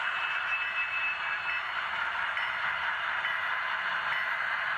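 HO scale BNSF Dash-9 model diesel locomotive running along the track toward the camera: a steady whirring of its motor and wheels, with brief thin high tones coming and going.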